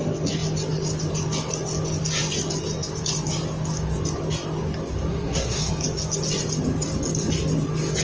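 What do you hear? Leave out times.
Fingers rubbing and crumbling dried thyme over a sheet of dough: faint, dry crackling rustles that come and go.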